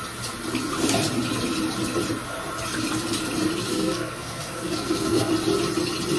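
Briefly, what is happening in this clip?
Bathroom sink tap running while water is splashed onto the face to rinse it, with uneven splashing pulses over the flow.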